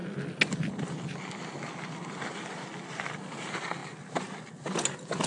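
2019 Giant Stance 2 mountain bike rolling: steady tyre noise over pavement and then dirt, with sharp clicks and rattles from the bike over bumps, a cluster of them near the end.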